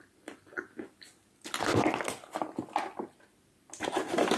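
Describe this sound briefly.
Crunching bites and chewing of a lump of edible chalk: faint chewing clicks.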